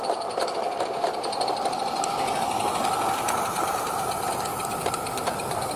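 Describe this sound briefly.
A small live-steam garden-railway locomotive running with a train of vans.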